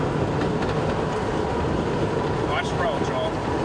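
Strong tornado wind rushing steadily around a moving storm-chase vehicle, a loud even rumble with hiss, as debris blows past.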